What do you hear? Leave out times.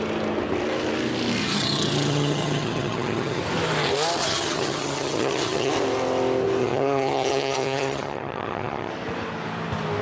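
Racing Chevrolet V8 of a Lola T70 Mk3 coupé driven hard on track, its revs climbing repeatedly through the gears and dropping on lifts and downshifts, growing loud as the car passes by several times.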